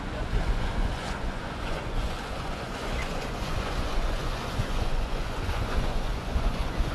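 MTI outboard-powered sport boat passing, the wash of its hull and wake mixed with heavy wind buffeting on the microphone.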